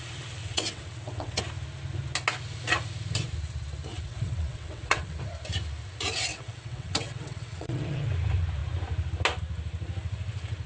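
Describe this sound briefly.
Cubed squash sautéing in hot oil in a wok, sizzling steadily while a metal spatula stirs it, with frequent sharp clinks of the spatula against the pan.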